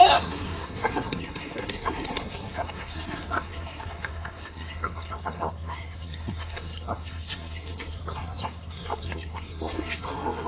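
Chickens clucking: a loud half-second call right at the start, then scattered soft clucks and chirps.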